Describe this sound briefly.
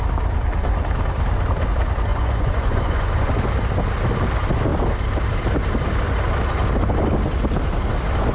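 Honda Africa Twin's twin-cylinder engine running steadily as the bike rides along a dirt and gravel forest track, with tyre and wind noise mixed in.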